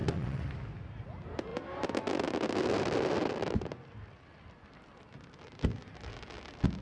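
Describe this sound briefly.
Aerial firework shells.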